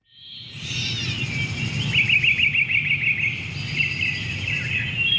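Birds chirping and twittering, with a quick trill about two seconds in, over a steady low outdoor rumble. The sound starts about half a second in, after a short gap.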